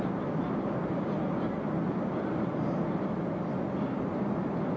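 Steady in-flight cabin noise of a Boeing 737, the engine and airflow rumble heard from inside the passenger cabin, even and unchanging.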